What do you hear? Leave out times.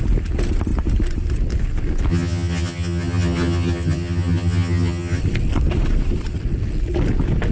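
Mountain bike rolling down a dry dirt singletrack: a steady low rumble of tyres on dirt, with frequent clicks, knocks and rattles from the bike over rough ground.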